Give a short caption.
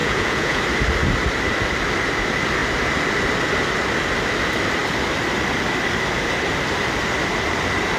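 Steady hiss of rain and running floodwater, an even wash of noise with no distinct events. A thin, steady high tone runs underneath.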